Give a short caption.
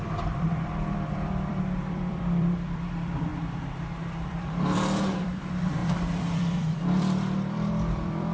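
Mercedes C63 AMG Black Series 6.2-litre V8 accelerating hard several times, heard from inside a car following it, over a steady low engine drone.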